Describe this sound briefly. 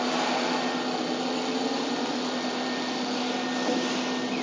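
Mobile crane's engine and hydraulics running steadily under load while hoisting a steel frame: a constant mechanical drone with a steady hum.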